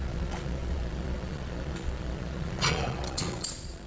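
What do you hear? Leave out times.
Sharp metallic clinks of a steel socket extension with an 11 mm socket knocking against the base plate's connector bracket as it is levered down to bend it, about eight separate clinks over a steady low hum.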